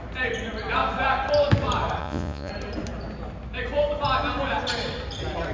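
Indistinct voices talking in a large gym, with one basketball bounce on the wooden floor about one and a half seconds in.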